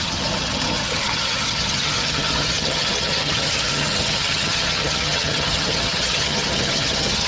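Hot oil bubbling and sizzling as battered fish pieces deep-fry in a pot over a propane burner, under a steady low rumble of burner and wind on the microphone.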